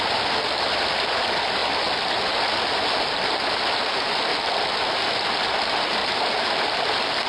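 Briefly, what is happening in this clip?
A rocky woodland stream flowing steadily over stones, a constant rush of water.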